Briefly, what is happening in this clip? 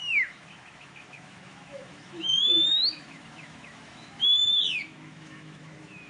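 Songbird whistling.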